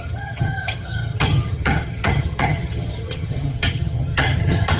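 Knife blade scraping scales off a large kalibaush carp against a wooden block: about eight sharp, quick strokes at uneven spacing.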